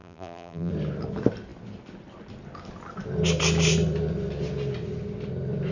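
A dog growling low and steadily in two long stretches, the second starting about three seconds in, with a brief noisy burst just after it begins: a warning growl over a chew toy held from another dog.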